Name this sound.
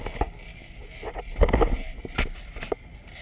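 boat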